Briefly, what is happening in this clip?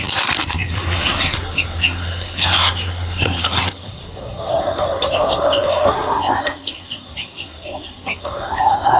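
Young chicks peeping in a brooder over a steady low hum.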